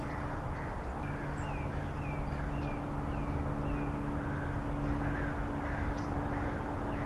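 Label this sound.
hawk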